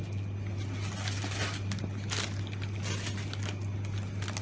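Crinkling of plastic frozen-food packaging, handled in irregular bursts while rummaging in an open chest freezer, over a steady low hum.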